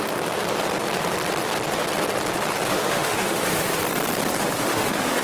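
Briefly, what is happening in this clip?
Helicopter in flight, heard from on board.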